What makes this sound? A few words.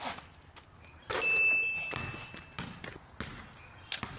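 basketball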